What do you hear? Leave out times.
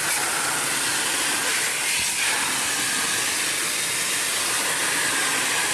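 Water jet spraying hard onto the aluminium fins of a ceiling-cassette air conditioner's evaporator coil, a loud steady hiss, as the moss-clogged coil is washed out.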